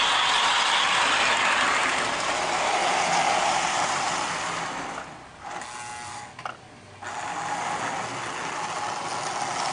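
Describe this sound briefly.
Lionel 2321 Lackawanna Train Master O-gauge diesel running on three-rail track: the whir and rattle of its electric motors and wheels. It comes and goes in three long loud stretches with quieter gaps between.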